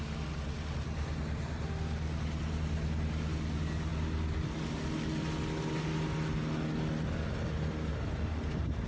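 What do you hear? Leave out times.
A sailboat's inboard diesel engine running steadily as the boat motors slowly, with water washing along the hull.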